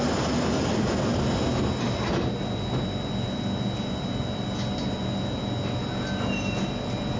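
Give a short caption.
Singapore MRT Circle Line train.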